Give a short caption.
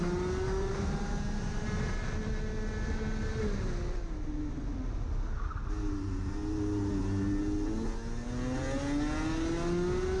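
Rotax Max 125 cc single-cylinder two-stroke kart engine at racing speed, its pitch climbing along the straights and dropping away into the corners, several times over.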